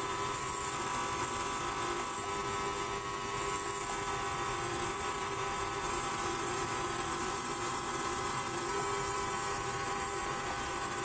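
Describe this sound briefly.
Portable ultrasonic cleaner running with stainless steel containers standing in its water bath.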